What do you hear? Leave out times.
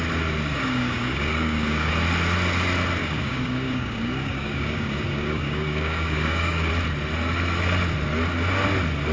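Polaris Sportsman ATV engine running under way, its pitch rising and falling as the throttle is opened and eased off again and again.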